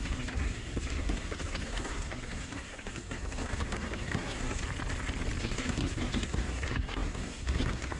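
Nukeproof Dissent 290RS downhill mountain bike rolling fast down a dirt and stony singletrack: tyres crackling over dirt, leaves and small rocks, with constant rattling clicks from the bike and a low rumble of wind buffeting the bike-mounted camera's mic.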